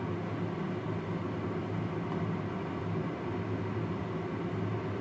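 A steady low mechanical hum with an even rushing noise over it, unchanging throughout.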